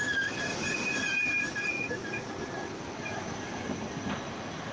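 NS ICMm (Koploper) intercity electric train rolling slowly into the platform as it arrives, with a low rumble from its wheels. A high, wavering squeal from the running gear is heard in several tones for about the first two seconds, then fades out.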